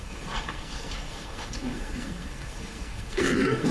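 Low room noise, then a person coughing briefly near the end.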